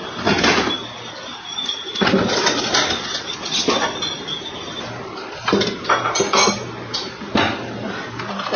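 Groceries being put away in an open refrigerator: plastic food packs and a clear plastic crisper drawer knocking and rattling in a string of light, irregular clicks and thuds.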